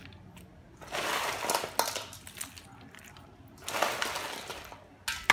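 Ice cubes clinking and clattering as handfuls are grabbed from a metal bowl and set on a plate, in two longer spells of rattling, with sharp clacks of cube on cube near the start and near the end.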